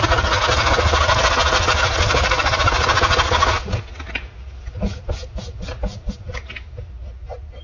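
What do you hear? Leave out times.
Sandpaper scratching back and forth over the plastic body shell of a 1/14-scale RC Lamborghini Huracan model.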